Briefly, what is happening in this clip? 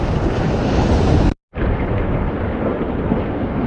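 Waves breaking on the beach, with wind buffeting the microphone.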